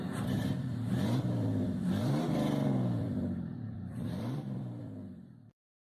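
A car engine revving: three throttle blips, each rising in pitch and falling back to idle, before the sound cuts off abruptly just before the end.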